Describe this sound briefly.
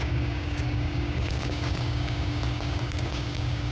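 Steady low machine hum with a constant pitched tone, like room air conditioning or a refrigeration unit.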